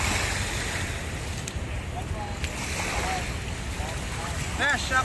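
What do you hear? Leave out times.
Wind rumbling on the microphone over the wash of small waves at the shoreline.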